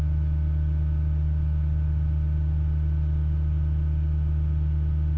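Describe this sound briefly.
Farm tractor's diesel engine running steadily under load while pulling a disk harrow, heard from inside the cab as a constant drone.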